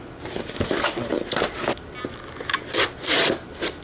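Hands handling and turning over a cardboard mailer box: scattered rustles, scrapes and light knocks of skin and card against the box.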